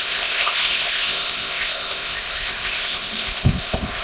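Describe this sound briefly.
Kitchen tap running steadily into a stainless steel sink, the stream splashing over a trout held under it to be rinsed.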